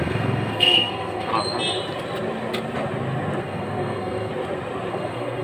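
Steady rumbling background noise, with a short high-pitched squeak about half a second in.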